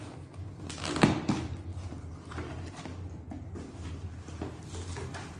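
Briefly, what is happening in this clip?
Cardboard parcel box being handled and opened: irregular rustling and scraping.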